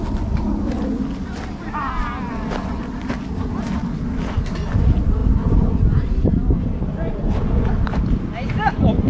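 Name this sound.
wind noise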